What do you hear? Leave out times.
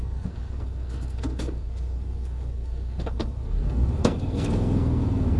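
A vehicle driving on a rough gravel dirt road: a continuous low rumble from the engine and tyres, broken by sharp knocks and rattles from the uneven surface.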